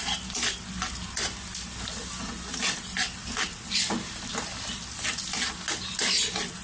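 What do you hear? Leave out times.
Garlic sizzling as it fries in oil and butter in a wok. A metal ladle stirs it, with frequent clinks and scrapes against the pan.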